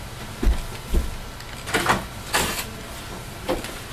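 Two heavy footsteps on a floor, then a wooden interior door being opened, with two scraping, rattling sounds about halfway through and a short knock near the end.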